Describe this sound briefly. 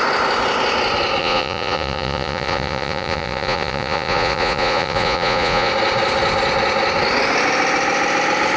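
Engine sound of a radio-controlled Kirovets K-700 model dump truck running steadily and shifting in pitch with the throttle.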